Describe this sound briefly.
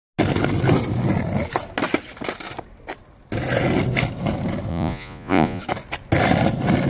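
Skateboard wheels rolling over rough asphalt, the rumble swelling and fading as the board speeds up and slows, with scraping and occasional sharp clacks of the board.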